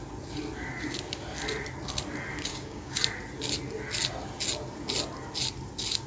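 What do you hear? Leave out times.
A wooden B-grade graphite pencil turned in a small handheld metal sharpener.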